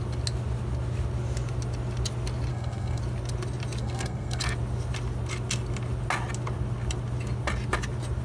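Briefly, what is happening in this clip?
Scattered small metal clicks and clinks of parts being handled in an old steel PC tower case during disassembly.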